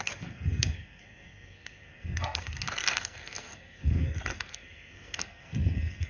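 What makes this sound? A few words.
plastic wrapper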